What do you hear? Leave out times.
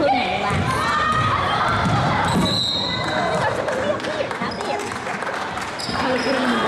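Basketball game in a gymnasium: a basketball bouncing on the hardwood court amid continual shouts and chatter from players and spectators, echoing in the large hall.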